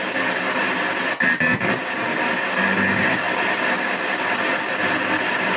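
P-SB7 spirit box sweeping down the FM band: steady radio static hiss, broken by a brief louder snatch of sound about one and a half seconds in.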